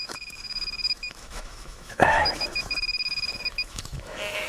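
Metal detector giving its high, steady signal tone in short pips and longer beeps, a sign that it is over metal in the ground. About halfway through, a loud crunching scrape.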